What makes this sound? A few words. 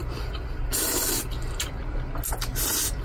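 noodle slurping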